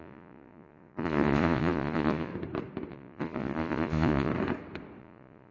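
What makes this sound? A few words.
fireworks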